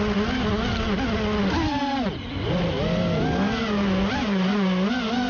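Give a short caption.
FPV freestyle quadcopter's brushless motors whining, their pitch wavering constantly with the throttle.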